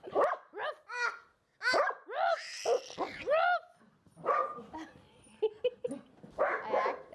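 A small curly-coated dog barking repeatedly in short, sharp barks, most of them in the first half.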